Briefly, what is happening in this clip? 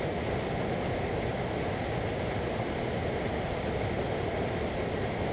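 Fast mountain stream rushing over rocks and through whitewater: a steady, even rush of water that does not let up.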